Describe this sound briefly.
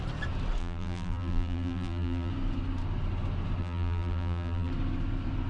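John Deere 6530 tractor's diesel engine running steadily, heard from inside the cab while pulling a plough.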